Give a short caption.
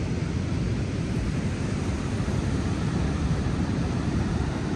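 Ocean surf breaking and washing up a sandy beach, heard as a steady noise, with wind rumbling on the microphone.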